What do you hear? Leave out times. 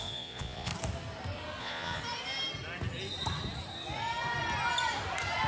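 Indoor volleyball rally in a gym: many voices of players and spectators calling and cheering, with sharp ball hits and a few short high squeaks.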